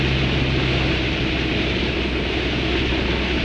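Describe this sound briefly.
Motorcycle engine running steadily at cruising speed, heard from a camera mounted on the bike, under a loud, even rush of wind and road noise.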